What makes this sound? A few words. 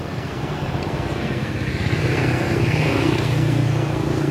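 engine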